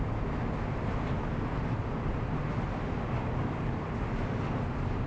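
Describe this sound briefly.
Heavy downpour: a loud, steady rush of rain without a break.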